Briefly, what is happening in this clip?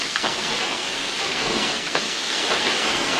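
Spray and rushing water washing across the deck of a Volvo Ocean 65 racing yacht driving hard through rough sea in strong wind: a steady hiss that swells and eases a little.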